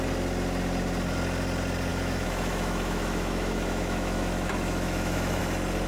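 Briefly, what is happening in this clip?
John Deere 1025R compact tractor's three-cylinder diesel engine running steadily while the tractor pulls a box blade through dirt, with a few light clicks.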